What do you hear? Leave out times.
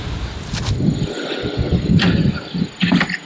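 Scattered clicks and light knocks of hands handling hard plastic items, the chainsaw and fuel containers on a plastic truck-bed liner.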